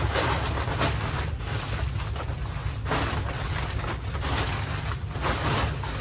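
Plastic mailer bags crinkling and rustling as packages are handled and stuffed into a large clear plastic bag, with a steady low hum underneath.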